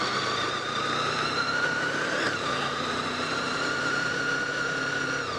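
Honda VFR800's V4 engine running under way at a steady speed, with wind and road noise; its pitch rises a little about one and a half seconds in, holds, then falls near the end as the bike slows.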